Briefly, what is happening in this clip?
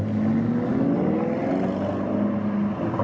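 A sports car's engine accelerating away.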